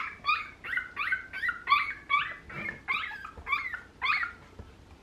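A 12-day-old cocker spaniel puppy crying: about a dozen short, high-pitched squeals in quick succession, which stop about four and a half seconds in. The owner takes the crying as the puppy wanting its mother.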